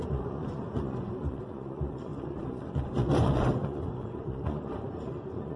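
Road noise inside a moving car's cabin: a steady low rumble with several short low thumps and a louder rushing swell about three seconds in.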